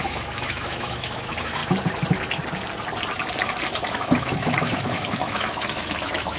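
Wood fire crackling in a clay stove while chicken curry bubbles in an iron karahi, with a few knocks as the pot and a steel bowl are handled.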